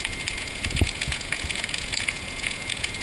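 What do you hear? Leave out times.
Underwater ambience: a continuous crackle of scattered sharp clicks, typical of snapping shrimp on a rocky reef, with a few louder clicks standing out and a faint steady high whine underneath.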